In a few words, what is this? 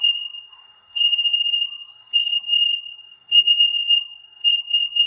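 buzzer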